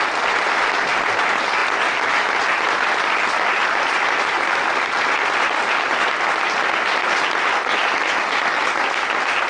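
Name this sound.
applause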